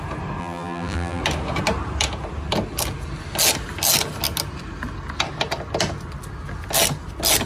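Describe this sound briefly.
Hand socket ratchet clicking in short, irregular runs as the nuts holding a camber plate on the strut top are loosened.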